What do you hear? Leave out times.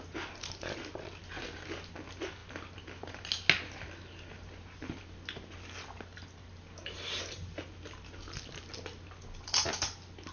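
Close-up crunching and chewing of crisp spicy corn snacks, Flamin' Hot Cheetos and Doritos Flamas.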